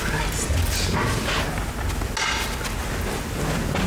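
Movement sounds in a small room, with faint low voices and one sharp click about two and a half seconds in.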